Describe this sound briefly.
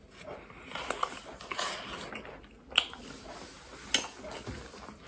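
Close-up chewing and biting of a chipotle cheddar chicken wrap: irregular soft mouth clicks and smacks as the tortilla and filling are chewed.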